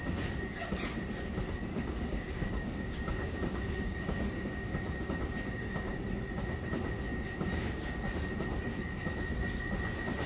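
Container freight train rolling past: a steady rumble of wagon wheels on the rails with scattered clicks, and a thin steady high whine over it.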